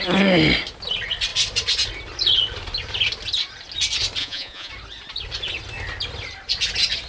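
A flock of budgerigars chattering: a steady stream of quick high chirps and short falling warbles from many birds at once.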